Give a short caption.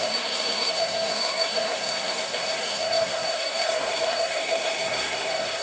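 Makita LB1200F band saw running and slowly ripping a softwood board along the fence. A steady whir with a constant mid-pitched tone and a fainter high one over an even hiss of the blade cutting.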